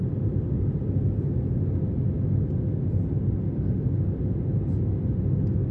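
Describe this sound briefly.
Jet airliner cabin noise in cruise or descent: the steady roar of the turbofan engines and the airflow, heard from inside the cabin at a window seat, with a steady hum running through it.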